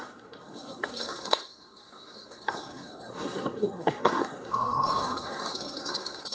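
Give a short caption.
A hollow plastic cat-toy ball clattering and clicking across a hardwood floor as a kitten bats and chases it, with irregular sharp knocks and clinks.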